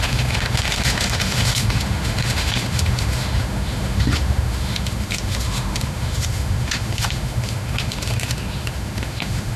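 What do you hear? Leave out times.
Plastic parts bags crinkling and rustling as they are handled, with scattered sharp clicks and taps.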